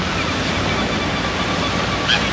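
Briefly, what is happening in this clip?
Steady rushing outdoor noise.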